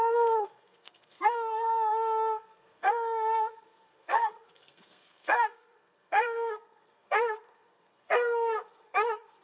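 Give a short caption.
Redbone Coonhound baying: about ten loud, drawn-out barks.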